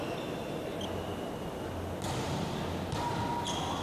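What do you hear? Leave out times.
Indoor volleyball court sounds.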